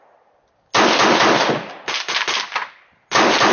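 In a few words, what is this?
rifle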